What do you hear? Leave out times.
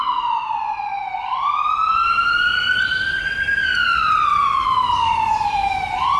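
Emergency vehicle siren wailing loudly.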